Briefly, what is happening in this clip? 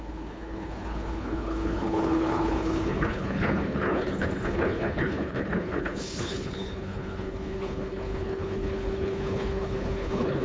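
Heavy military amphibious bridging vehicle's engine running under load, with a steady whine from the drivetrain. The sound changes abruptly several times.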